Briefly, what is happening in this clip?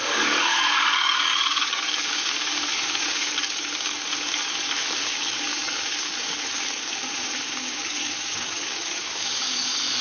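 CNC milling machine, a Precision Matthews PM-25MV with its spindle driven by a DMM DYN4 AC servo motor, cutting aluminium with an end mill: a steady machining noise with a strong hiss and humming tones.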